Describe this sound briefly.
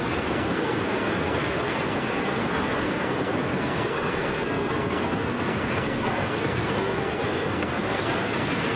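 Empty grain hopper wagons rolling past, a steady, unbroken noise of wagon wheels on the rails.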